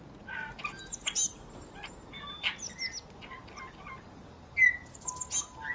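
Small songbirds chirping: scattered short high chirps, with a quick run of high falling notes about a second in and again near five seconds.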